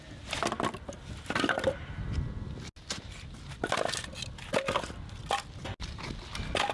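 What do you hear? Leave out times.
Split firewood logs being set down and stacked on one another on a concrete pad.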